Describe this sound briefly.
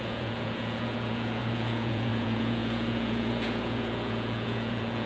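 Steady low electrical hum over an even hiss: a motor-driven appliance running.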